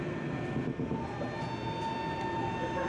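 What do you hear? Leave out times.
Tokyo Metro 05 series train with high-frequency shunt chopper control pulling away from a stop. After a low rumble.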